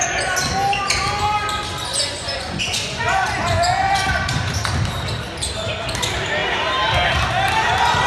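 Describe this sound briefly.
Basketball game in a gym: the ball bouncing on the hardwood and players and spectators shouting, echoing in the hall.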